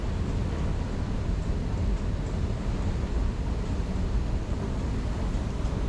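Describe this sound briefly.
Steady low rumble of a moving escalator carrying the rider down, mixed with the hum of the station's air handling.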